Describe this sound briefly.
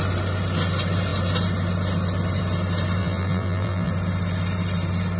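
Allis-Chalmers 185 diesel tractor engine running steadily while pulling a hay crimper.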